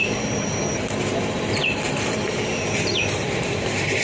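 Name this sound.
bird call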